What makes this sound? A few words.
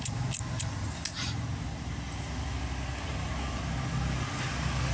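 lighter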